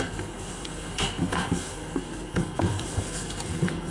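Plastic housing halves of a cordless drill knocking and clicking as they are fitted and pressed together, a handful of separate sharp knocks.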